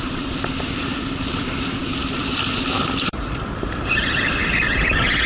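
A faint steady hum with a few sharp knocks and rattles, then, after an abrupt cut about three seconds in, river water rippling and trickling around an inflatable boat.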